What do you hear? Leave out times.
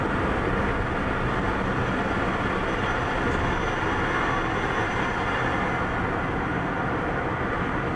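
Tram running on its track, heard from inside the driver's cab.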